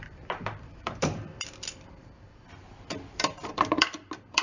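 Metal clinking and clicking: a magnet pickup tool and loose shrapnel from a broken counterbalance bearing knocking against the engine's internals in an open crankcase. The clicks come in irregular bursts, a few at first and a rapid cluster in the last second and a half.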